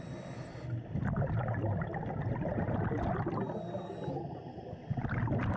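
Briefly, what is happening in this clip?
Scuba diver breathing through a regulator underwater: a short hissing inhale.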